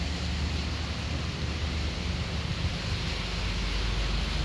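Vehicles driving through floodwater on a street: a steady rush of water churned and splashed by the wheels over a heavy low rumble, with no single event standing out.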